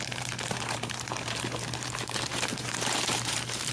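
Crackly rustling of curly hair brushing against the camera's microphone: a dense run of small crackles, loudest about three seconds in, over a steady low hum.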